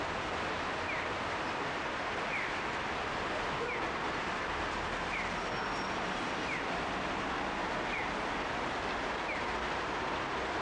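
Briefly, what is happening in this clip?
Steady outdoor hiss.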